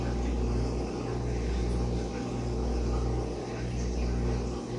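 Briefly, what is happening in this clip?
Steady low electrical hum of an aquarium pump.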